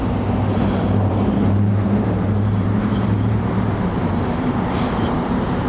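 Motor vehicle engine idling: a steady low hum.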